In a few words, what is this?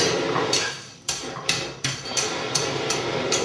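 forge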